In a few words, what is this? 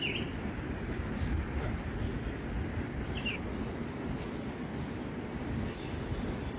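outdoor ambience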